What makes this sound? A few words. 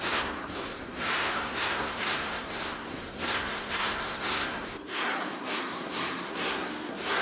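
rug scrubbing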